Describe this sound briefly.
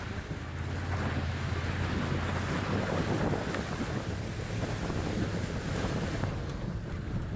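Off-road 4x4 driving through a river: water rushing and splashing against the body and spraying over the windscreen, heard from the cab, with the engine's steady low drone underneath.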